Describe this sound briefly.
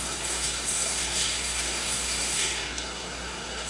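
Surface grinder wheel being dressed.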